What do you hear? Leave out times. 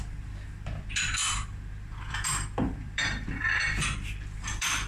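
Kitchen utensils and cookware clinking and knocking on a worktop as they are handled and set down: irregular separate knocks.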